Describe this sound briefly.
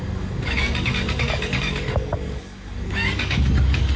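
Freshly rebuilt Yamaha WR155R single-cylinder four-stroke engine running on its first test start after reassembly.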